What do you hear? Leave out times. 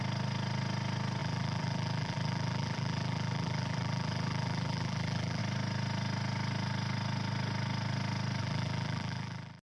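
A boat's engine running with a steady low hum.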